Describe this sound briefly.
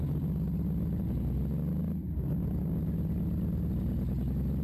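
Honda Valkyrie flat-six motorcycle with Cobra exhaust running loud and low, close to the microphone.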